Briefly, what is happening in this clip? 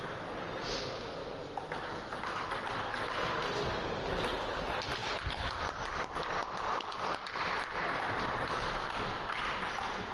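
Table tennis rally.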